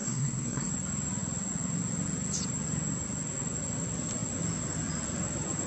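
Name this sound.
traffic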